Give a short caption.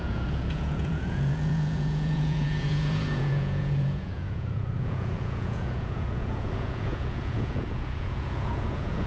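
City road traffic with a steady engine hum throughout.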